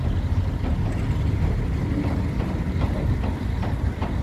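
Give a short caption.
Heavy diesel engine idling steadily.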